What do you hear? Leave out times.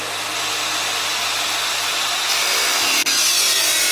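Electric chop saw running and cutting through PVC pipe, the motor humming steadily.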